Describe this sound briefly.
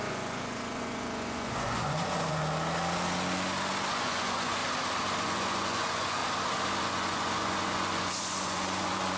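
Off-road trial truck's diesel engine working under load, its engine speed dropping away and climbing again several times.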